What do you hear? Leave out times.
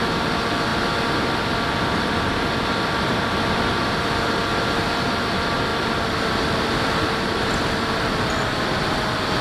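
Model airplane's motor and propeller heard from the onboard camera, a steady whine over a constant rush of wind.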